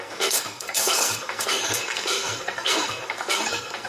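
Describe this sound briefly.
Wrench clicking and clinking on a hydraulic hose fitting at a cylinder, working the fitting loose to bleed air and fluid from the line.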